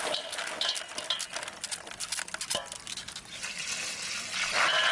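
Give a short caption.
Water from a garden hose pouring and splashing into a metal basin full of rosehips.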